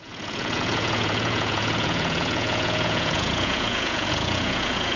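Tractor engine running steadily, fading in over the first second.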